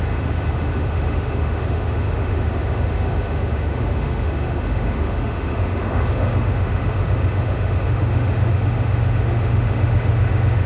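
Low, steady rumble of a distant CSX freight train led by GE ES44AC diesel locomotives, growing slowly louder as it approaches. Near the end a steady chord of several high tones comes in.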